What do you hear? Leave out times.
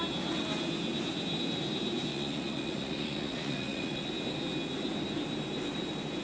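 Steady cabin noise inside an airliner on the ground: an even low rush with a faint high whine over it.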